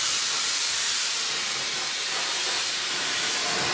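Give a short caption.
Kärcher steam cleaner jetting steam through a fitted nozzle attachment.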